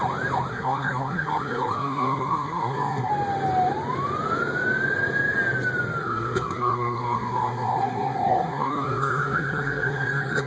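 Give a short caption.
Siren of a Horton Type I rescue truck responding code 3, heard from inside the cab.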